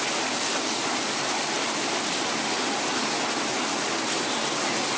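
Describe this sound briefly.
Live crawfish grading machine running: its conveyor and sacking station make a steady, even noise, with a few sharp clicks.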